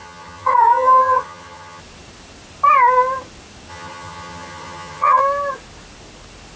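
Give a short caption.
Domestic cat meowing over and over.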